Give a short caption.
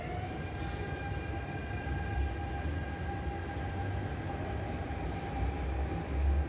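Adtranz-CAF electric multiple unit metro train pulling away from the platform.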